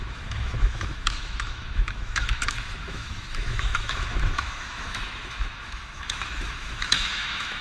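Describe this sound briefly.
Hockey skate blades scraping and carving on ice.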